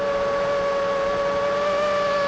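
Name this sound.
RC aircraft motor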